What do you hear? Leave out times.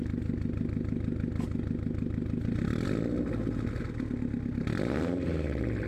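Subaru STI's turbocharged 2.5-litre flat-four through a Tomei Expreme Ti titanium cat-back exhaust.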